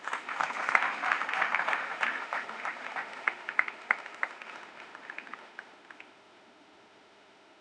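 Audience applause: dense clapping that starts suddenly, then thins to a few scattered claps and dies away about five and a half seconds in.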